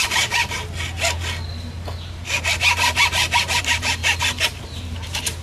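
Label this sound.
saw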